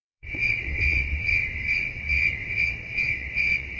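Cricket chirping in a steady rhythm, about two chirps a second, starting about half a second in.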